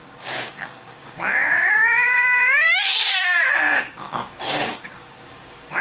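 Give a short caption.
Angry domestic cat yowling while restrained for a vet examination: two long drawn-out caterwauls, the first rising sharply in pitch.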